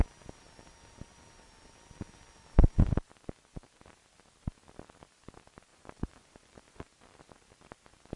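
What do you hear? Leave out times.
Crackles and pops of an old film soundtrack running over blank leader.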